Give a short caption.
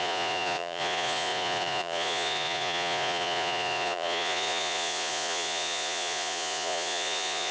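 Abrasive cut-off saw disc grinding a small metal piece held by hand, a high whine over a steady grinding hiss.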